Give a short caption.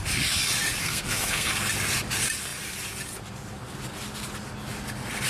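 A new cast-iron brake drum being cleaned: a long spray hiss of aerosol brake cleaner and the rub of rags.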